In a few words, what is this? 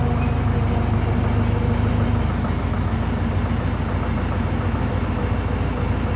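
skid steer engine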